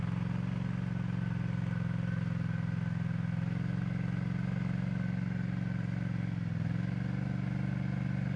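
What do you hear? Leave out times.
Garden tractor engine running steadily at high throttle.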